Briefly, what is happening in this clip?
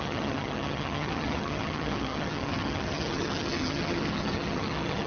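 Heavy tractor-trailer's diesel engine running with a steady low drone while pulling a heavily loaded trailer.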